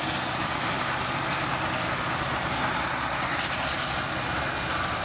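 Freight train of covered hopper cars rolling along the track behind a diesel-electric locomotive, its engine running under a loud, steady rumble of the train.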